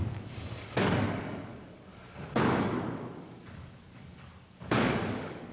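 Four heavy slams of bodies hitting the mat in judo-style breakfalls or throws: one right at the start, then about a second in, two and a half seconds in and five seconds in. Each rings out in an echoing hall.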